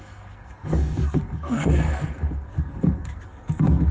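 Irregular clunks, knocks and a scrape of a Maserati Mistral propshaft being handled and worked into place under the car, with a sharp knock about three and a half seconds in.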